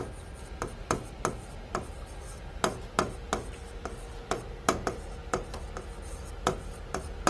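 Pen tapping and scraping on the glass screen of an interactive display board during handwriting, with sharp, irregular clicks about two a second.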